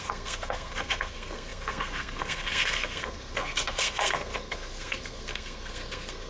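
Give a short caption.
Stiff printed cardboard art cards and a card sleeve handled by hand: sliding, shuffling and scraping against each other and the stack.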